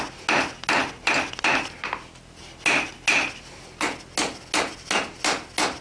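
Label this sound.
hammer on anvil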